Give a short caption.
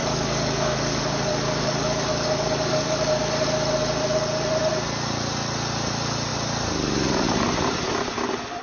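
Homemade band sawmill cutting through a log: its 6.5-horsepower gas engine runs steadily at speed as the band blade rips the wood, with a thin high whine over the engine for most of the cut.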